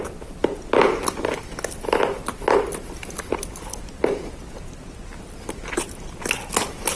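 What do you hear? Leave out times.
Close-up chewing of a wet clay paste mixed with sandy clay: irregular crunches and small wet mouth clicks.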